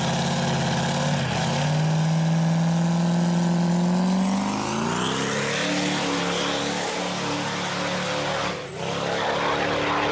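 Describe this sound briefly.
Duramax diesel drag-race truck launching from the line.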